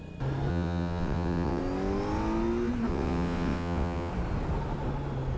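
Kawasaki Z900's inline-four engine idling for about a second, then running at road speed with wind rushing over the microphone. The engine note climbs as the bike accelerates, drops at a gear change about three seconds in, then sinks slowly as the bike slows.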